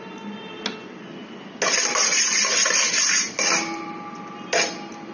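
Metal spoon scraping against the bottom of a stainless steel pot, spreading ghee to grease it. There is a loud scrape of about two seconds beginning near the two-second mark, then a shorter scrape and a sharp clink about a second later.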